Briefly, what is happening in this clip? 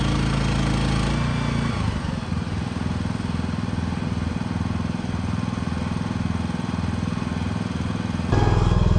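An engine running steadily.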